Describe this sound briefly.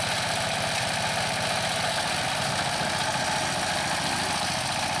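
Two-wheel power tiller's single-cylinder diesel engine running steadily under load as it drives the rotary tiller through the soil.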